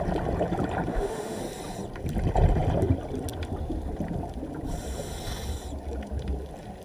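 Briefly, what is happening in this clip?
Scuba diver breathing through a regulator underwater.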